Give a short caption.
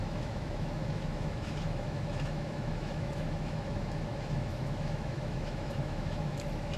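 Steady low hum of a car idling, with a few faint clicks.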